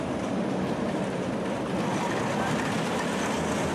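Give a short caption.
Steel roller coaster train running on its track: a steady, loud rumble and clatter of wheels on rail.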